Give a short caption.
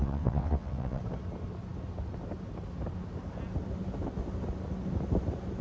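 Motorboat running at speed while towing a tube, heavy wind buffeting the microphone over the engine and the rush of the wake.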